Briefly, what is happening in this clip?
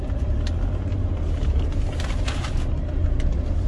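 Car interior noise: a steady low rumble of engine and road heard from inside the cabin, slowly growing louder, with a few faint light clicks.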